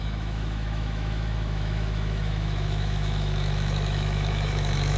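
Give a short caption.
Kubota M7040 tractor's four-cylinder diesel engine running steadily under load as it drives a rotary tiller through wet paddy soil. It grows steadily louder as the tractor comes close.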